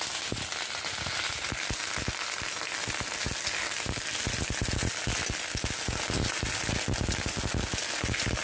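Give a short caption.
Whole slit baby brinjals frying in mustard oil in an iron kadhai, a steady dense sizzle full of fine crackles.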